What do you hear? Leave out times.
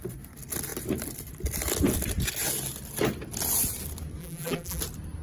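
Plastic wrapping on a new clear headlight assembly crinkling and tearing in irregular bursts as it is handled and unwrapped, with occasional knocks of the plastic housing.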